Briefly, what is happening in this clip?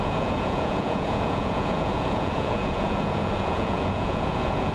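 Ultralight aircraft's engine and propeller running steadily in flight, heard from inside the cockpit together with the rush of air: a constant loud drone with a faint steady high tone and no change in pitch or level.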